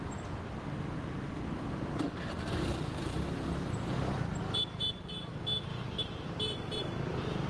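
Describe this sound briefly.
Road traffic of motorcycles and cars running over a railway level crossing, a steady engine hum throughout.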